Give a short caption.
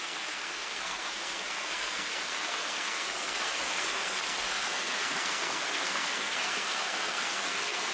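Small creek cascading over rocks in shallow riffles.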